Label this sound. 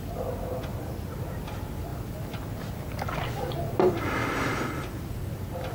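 clock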